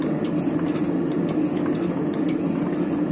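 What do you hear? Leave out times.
Gas forge burner running with a steady roar while a steel billet held in tongs heats in the chamber.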